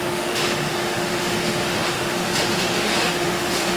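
Coal forge fire running under its air blast: a steady rushing noise with a constant low hum, and a few faint brief scrapes as the steel is heated for a forge weld.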